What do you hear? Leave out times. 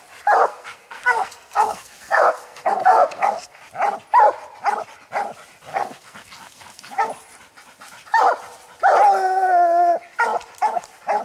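Coonhounds barking treed at the base of a tree: a steady run of short chop barks broken by several long, drawn-out bawls.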